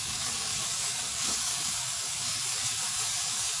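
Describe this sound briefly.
Food frying in a pan: a steady sizzling hiss.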